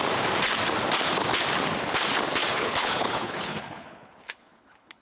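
A volley of shotgun fire from several hunters: a rapid string of shots, some only a fraction of a second apart, that fades about four seconds in, followed by one more shot about a second later.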